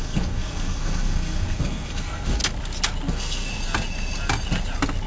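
Car engine and road rumble heard from inside the cabin while driving, a steady low drone, with a few sharp clicks scattered through it.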